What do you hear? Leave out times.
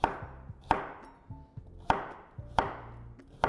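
Chef's knife chopping carrot sticks into chunks on a bamboo cutting board: five sharp strikes of the blade on the wood.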